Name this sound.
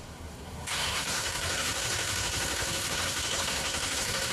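car starter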